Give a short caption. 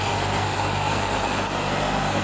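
Diesel engines of two Hattat tractors running steadily under load while pulling tillage implements through the soil.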